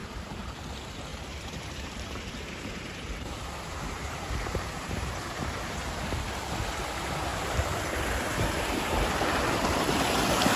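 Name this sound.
water spout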